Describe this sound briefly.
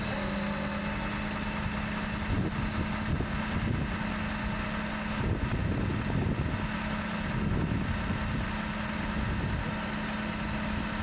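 An engine running steadily at a low idle, with a few scattered knocks and clunks over it.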